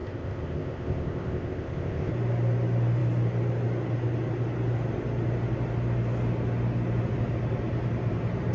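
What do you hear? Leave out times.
Off-board MaxAir car-wash blower dryers running with a loud, steady low hum and rush of air.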